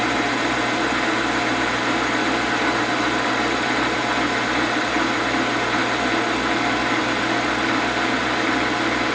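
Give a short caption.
Metal lathe running steadily while facing an aluminum workpiece, the tool power-fed across the face and shaving off chips. The motor and gearing give an even hum with a constant whine that does not change.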